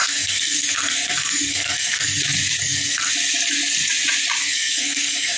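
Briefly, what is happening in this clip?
Sliced onions and garlic frying in hot oil in a karahi: a steady sizzling hiss with scattered pops and crackles.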